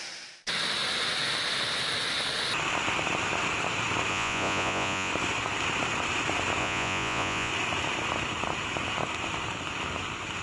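Milk tea sizzling and frothing in a heated clay kulhad: a steady hiss with fine crackling of bubbles popping. It fades out briefly and starts again about half a second in.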